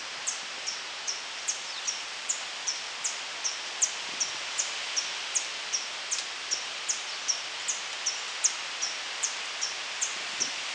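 A hummingbird giving short, high chirps over and over, about two to three a second, with a brief pause about three-quarters of the way through. Behind it, wind rustles steadily through the treetops.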